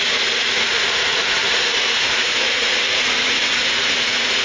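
Personal blender running steadily at full speed, its motor whirring and the blades churning red wine into a froth to aerate it. Loud, with a constant hum under the rush of the blades.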